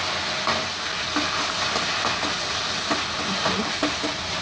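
Paneer cubes sizzling steadily in hot oil in a kadhai, with a few sharp clicks as the cubes are tipped in and pushed around with a steel ladle.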